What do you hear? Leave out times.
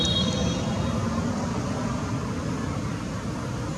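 Steady low rumble of outdoor background noise, like distant traffic.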